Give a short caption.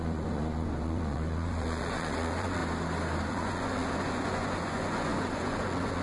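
Steady engine drone and road noise from inside a moving vehicle, with the rushing noise swelling and easing a few times.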